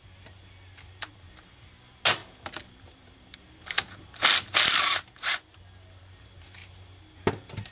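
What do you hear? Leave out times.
Hand ratchet wrench clicking on transmission bolts.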